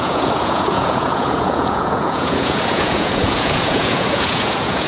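Creek water rushing over rocks in small rapids: a steady, even rush.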